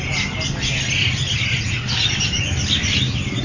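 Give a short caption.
Many caged songbirds chirping and trilling at once, a dense overlapping chatter of short high calls, over a steady low background rumble.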